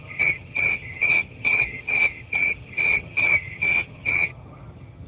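A rapid run of twelve short, high-pitched chirps, evenly spaced at about two a second, that stops abruptly about four and a half seconds in.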